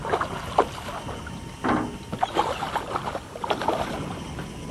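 Water slapping and lapping against a small boat's hull in irregular splashes while a redfish is played on the line.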